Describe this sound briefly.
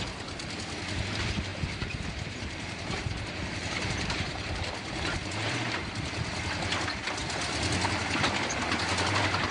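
A Jeep engine running steadily at low speed as the Jeep crawls over loose rock, with a low drone and scattered knocks and crunches of rock under the tyres.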